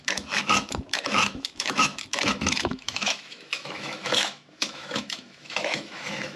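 Utility knife blade scraping and cutting through white silicone caulk along a toilet's base where it meets the tile floor, in quick, irregular strokes.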